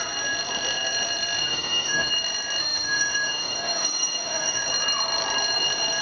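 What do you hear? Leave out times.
Electric alarm ringing: a steady, high, buzzing tone with many overtones, holding one pitch.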